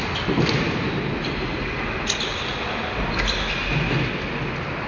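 Indoor futsal game on a hard court in an echoing hall: a steady hiss with scattered sharp knocks from the ball being kicked and shoes hitting the floor.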